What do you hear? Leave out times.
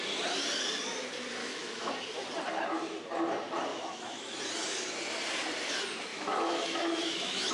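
RC Clod Buster monster trucks launching and running down a drag strip.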